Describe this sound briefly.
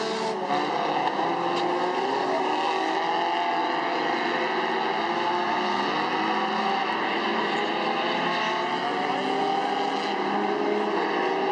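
A pack of IMCA Sport Compact dirt-track race cars, four-cylinder compacts, racing together. Many engines run hard at once, their pitches rising and falling as the cars accelerate and lift through the turns, in a steady, loud din.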